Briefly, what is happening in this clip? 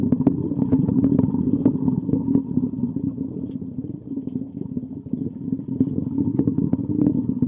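Muffled low rumble with dense crackling and small clicks, as picked up by a camera lowered into a pond.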